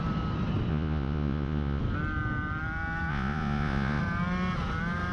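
MBK 51 moped's two-stroke single-cylinder engine running under way, its note holding steady, then climbing as the throttle opens, dipping briefly about four and a half seconds in and rising again.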